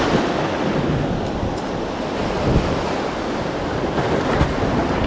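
Wind buffeting the microphone over the wash of waves, an uneven rushing noise with no clear engine tone.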